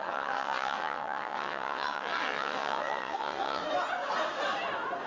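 Live audience laughing at a stand-up punchline. A burst of crowd laughter breaks out suddenly and carries on at a steady level.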